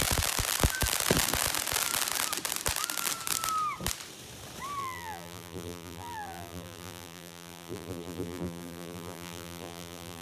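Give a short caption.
Ground fountain fireworks spraying sparks.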